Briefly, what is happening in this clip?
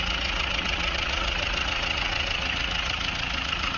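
2000 Hyundai Libero one-ton truck's turbocharged, intercooled diesel engine idling steadily.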